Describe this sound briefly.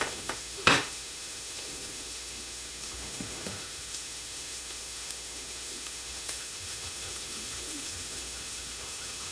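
Salmon fillets frying in a pan, sizzling steadily.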